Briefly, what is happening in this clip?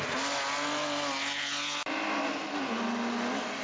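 Race cars climbing a tight mountain road one after another, their engines revving hard, rising and falling in pitch through gear shifts and corners. The sound breaks off abruptly at several cuts between cars.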